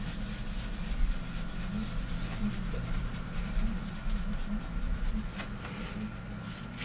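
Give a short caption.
Paper tissue rubbing back and forth on a metal heatsink plate, wiping off old thermal paste in repeated scrubbing strokes.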